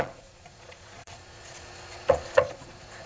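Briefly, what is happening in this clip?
Gloved hands working the rubber V-belt off the drive pulley of a Stihl TS420 cut-off saw: rubbing and scuffing, with a few sharp knocks.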